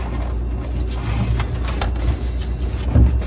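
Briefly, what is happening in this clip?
Handling noise from zip ties being threaded and pulled tight around a boat's bilge pump: scattered small clicks and rubbing.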